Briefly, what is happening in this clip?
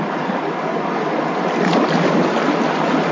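Waves washing on a rocky shore.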